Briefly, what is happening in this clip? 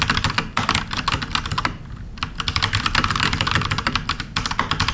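Fast typing on an Akko 3068 compact mechanical keyboard fitted with Akko silent Haze Pink switches: a dense run of muted keystrokes, quite silent.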